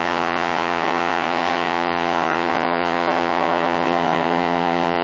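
Keihan electric commuter train running away along the track: a steady rumble of wheels on rail, slowly fading, with a few faint wheel clicks over the rail joints.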